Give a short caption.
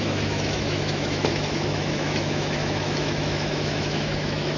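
Steady low hum of aquarium air pumps and filters running.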